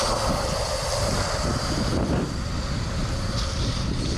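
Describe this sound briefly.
Wind buffeting the camera microphone, together with the rolling noise of a BMX bike's tyres on the track during a fast run. The sound is steady and loud.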